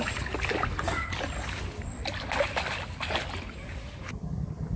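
A hooked fish thrashing at the water's surface: a quick run of splashes, the loudest about two and a half seconds in, stopping about four seconds in.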